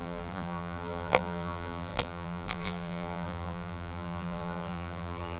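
Utility knife blade scoring pattern lines into a wooden walking stick: three sharp clicks in the first half, the first the loudest, over a steady low hum.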